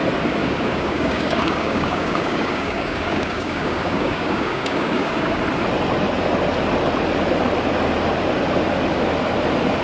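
Steady rushing of running water from a small stream.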